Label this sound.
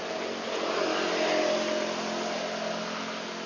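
vehicle engine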